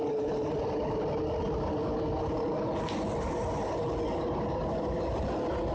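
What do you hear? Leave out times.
Paris Métro Line 14 MP89CA rubber-tyred train running in a tunnel, heard from inside the car: the traction motors give an odd-sounding whine that slowly rises in pitch as the train picks up speed, over a steady low rumble of the running gear.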